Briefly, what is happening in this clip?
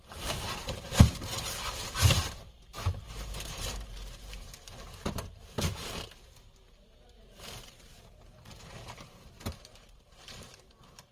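Hands handling packaging, with rustling and crinkling of paper, tissue and a cardboard shoebox as sneakers are unpacked, and sharp knocks and taps scattered throughout.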